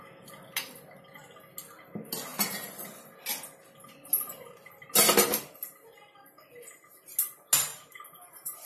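Steel ladle clinking and scraping against a metal pressure cooker and dishes as dal is served, a string of short, sharp clinks with a louder clatter about four and a half seconds in.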